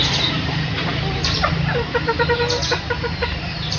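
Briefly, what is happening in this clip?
A chicken clucking.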